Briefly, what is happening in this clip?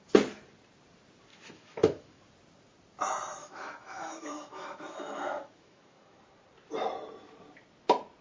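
A man's breath and mouth noises: puffs, huffs and gasps in irregular bursts, with a few sharp smacks among them.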